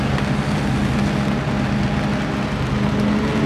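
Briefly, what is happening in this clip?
A sailboat's inboard engine running steadily as the boat motors slowly ahead.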